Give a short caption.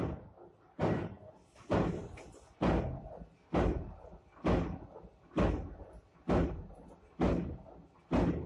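Mechanical punch press stamping out a decorative metal strip.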